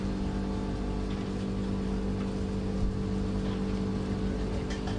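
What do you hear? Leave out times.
Steady mechanical hum of a running motor or engine, holding one pitch, with a few faint ticks over it.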